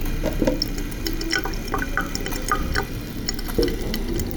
Sound effects > Objects / House appliances
20250516 1603 tap phone microphone
recording, field, atmophere